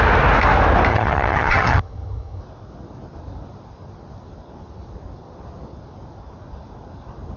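A loud, even rushing noise with a few sharp clicks stops abruptly about one and a half seconds in. After that it is quiet apart from faint, short, high-pitched insect trills that come and go.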